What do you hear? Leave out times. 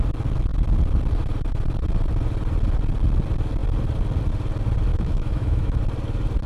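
A vehicle engine running steadily on the move, under a heavy, steady low rumble.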